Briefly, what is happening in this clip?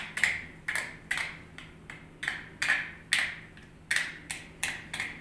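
Aluminium foil stretched over a hookah bowl being pierced with a pointed pick.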